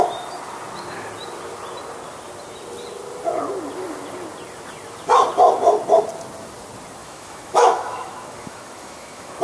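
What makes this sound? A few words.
dog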